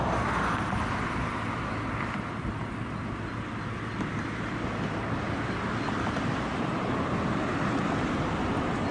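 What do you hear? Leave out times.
JR Kyushu KiHa 220 diesel railcar running on single track, its diesel engine and wheel-on-rail clatter growing louder as it approaches. The sound is loudest.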